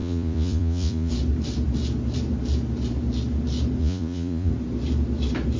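Short, faint scraping strokes of a vintage Gillette adjustable safety razor cutting lathered beard stubble, about two to three strokes a second, over a steady low hum.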